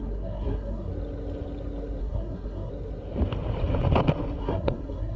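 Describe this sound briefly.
A motor running with a steady low hum and rumble.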